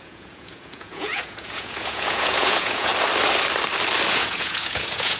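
Rustling and crinkling of the white wrapping around a spare purse strap as it is pulled out of a neoprene handbag. The rustling starts about a second in and keeps going.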